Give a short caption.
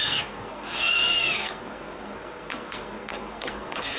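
Cordless drill motor whining as it bores into a small wooden strip, in three runs: a long one, a short one and a final one.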